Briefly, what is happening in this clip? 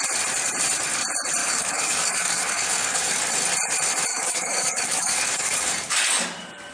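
Hightex computer-controlled industrial pattern sewing machine running, stitching a programmed pattern through heavy material while its clamp frame is driven across the table.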